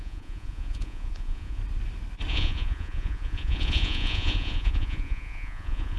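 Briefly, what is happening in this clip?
Wind rumbling on the microphone, with bursts of a fishing reel whirring as line is cranked in on a hooked fish.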